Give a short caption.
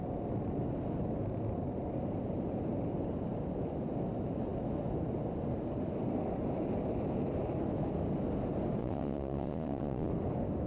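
Wind buffeting a GoPro's microphone in flight on a tandem paraglider.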